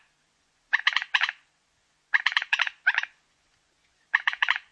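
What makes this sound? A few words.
bird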